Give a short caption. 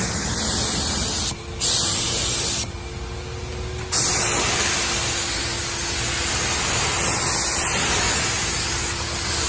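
Compressed-air paint spray gun hissing steadily as it sprays clear coat onto a sanded headlight lens.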